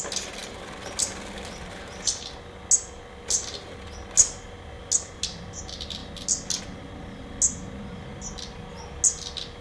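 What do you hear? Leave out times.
Black redstarts calling: a long series of short, high-pitched chirps.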